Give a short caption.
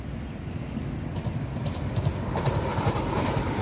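Passenger train coaches rolling over a concrete viaduct: a steady rumble with clickety-clack of wheels on rail joints.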